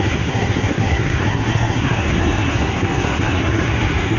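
An engine running steadily at constant speed, an even low rumble with no revving.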